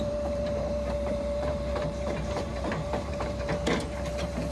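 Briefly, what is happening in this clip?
Excavator running: a steady low engine rumble with a constant whine over it, and scattered clanks and knocks.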